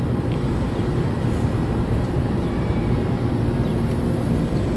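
A steady low rumble of outdoor background noise, with no distinct events.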